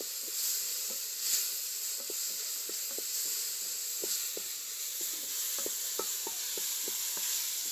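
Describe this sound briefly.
Chicken pieces frying in a metal pot over a wood fire, sizzling loudly, with a spoon clicking against the pot as they are stirred.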